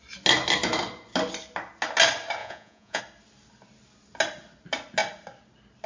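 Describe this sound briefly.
Dishes being washed by hand: a sponge scrubbing plates and bowls.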